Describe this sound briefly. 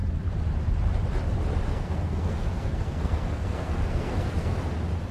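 Wind buffeting the microphone over churning harbour water and boat wakes: a steady rushing noise with a heavy low rumble.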